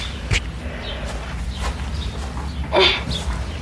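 A horse gives one short breathy snort about three seconds in, with a faint sharp click about half a second in.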